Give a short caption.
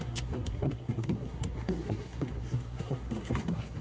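Boat engine running steadily under irregular knocks and splashes of water.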